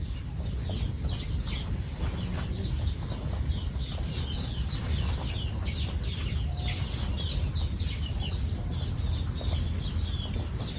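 Birds chirping: a faint, steady stream of short, high chirps over a low background rumble.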